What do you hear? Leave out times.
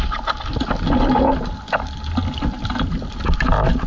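Underwater water noise around a speargun-mounted camera as a freediver swims upward.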